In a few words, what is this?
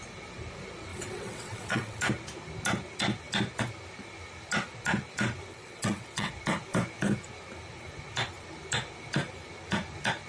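mallet and chisel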